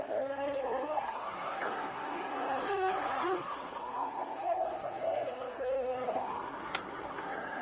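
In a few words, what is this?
police siren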